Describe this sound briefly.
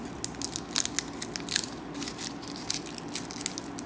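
Foil Pokémon booster pack wrapper crinkling and being torn open by hand, with scattered sharp crackles throughout.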